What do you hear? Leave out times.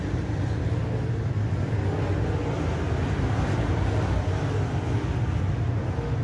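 Dirt late model race cars' V8 engines running hard as the field laps the dirt oval. It is a steady, loud din whose engine pitches waver up and down as cars pass.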